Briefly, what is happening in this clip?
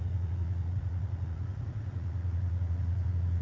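Tugboat's diesel engines running, a steady low throb with a fast, even pulse.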